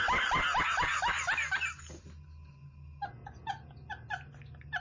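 A man laughing hysterically: a fast run of loud cackling laughs for about two seconds, then a quieter pause, then high, squeaky wheezing laughs about three a second.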